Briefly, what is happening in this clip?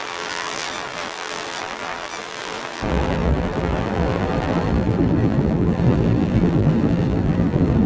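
Freight cars rolling past on steel rails, wheels hissing and lightly squealing with some clicking over rail joints.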